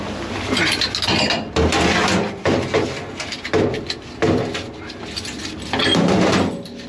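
Stainless steel camlock hose couplings and dust caps being handled and fitted, a string of metal clanks and clicks with a louder clatter about six seconds in.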